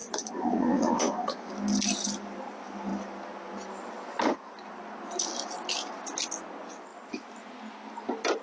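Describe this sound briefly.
A bunch of car keys jangling in hand in several short bursts.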